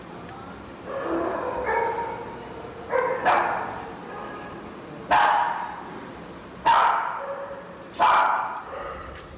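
Small terrier-type dog barking: five sharp barks spaced a second or more apart, starting about three seconds in, after some softer yips.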